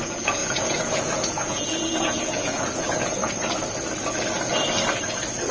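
Taro and beef curry thinned with hot water being stirred with a wooden spatula in an aluminium pressure cooker over a gas flame: a steady soft wash of moving liquid with faint scrapes and taps of the spatula.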